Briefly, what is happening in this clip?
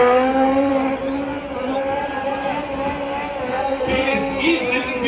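Race car engine held at high revs through a tyre-smoking burnout.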